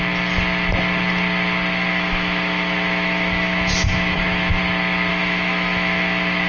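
Steady electrical hum from the stage's live amplifiers and PA, a buzz with many overtones. A few faint knocks come through, with a short hiss about three and a half seconds in.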